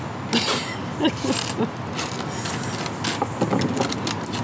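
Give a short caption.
Small plastic building bricks clicking and rattling: irregular light clicks as loose pieces are picked through and snapped together on a tabletop.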